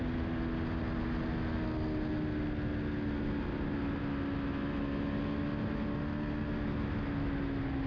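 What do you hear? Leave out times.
Onboard sound of an Aprilia Tuono V4 1100 motorcycle's V4 engine on the road, under a heavy rush of wind noise.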